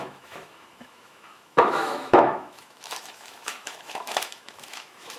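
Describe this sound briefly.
Cardboard jigsaw puzzle box handled.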